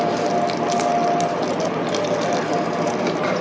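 Close-up eating sounds: chewing of rice vermicelli and raw vegetables making a dense, steady crackle, with one louder wet smack a little before the end.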